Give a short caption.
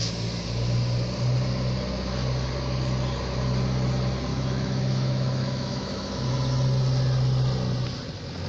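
Small electric RC plane's brushless motor and propeller buzzing in flight, its pitch stepping up and down as the throttle changes.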